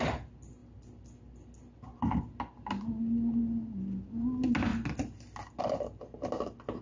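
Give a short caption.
A person humming a few held notes in short phrases, with pauses between them. Several sharp clicks and knocks come in between the phrases.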